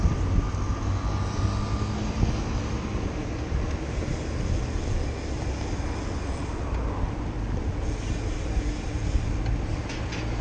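Steady wind and road rumble on a handlebar-mounted camera's microphone as a bicycle rolls along a paved path.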